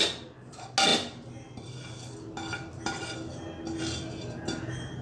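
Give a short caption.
Steel spoons clinking and scraping against a ceramic plate and a glass bowl as chopped herbs are scraped off into the bowl.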